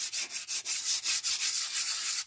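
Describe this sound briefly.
Sandpaper rubbed by hand over the concrete wall of a basin in quick, rhythmic back-and-forth strokes.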